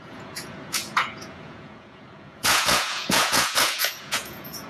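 Ruger 10/22 semi-automatic .22 LR rifle with a Gemtech integrally suppressed barrel firing subsonic rounds: about five rapid suppressed shots, starting about two and a half seconds in and spread over roughly a second and a half. Two faint clicks come about a second in.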